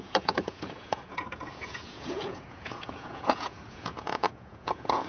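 Hands working among the hoses of a truck's engine bay near the power steering reservoir: a string of irregular clicks, knocks and scrapes as parts and hoses are handled, with sleeve rustling between.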